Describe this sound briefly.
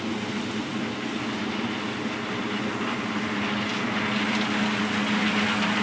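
Combine harvester running as it cuts corn: a steady engine and threshing drone that grows louder as the machine approaches.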